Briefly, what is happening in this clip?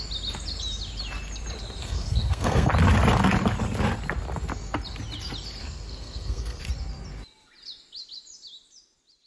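Small birds chirping repeatedly outdoors.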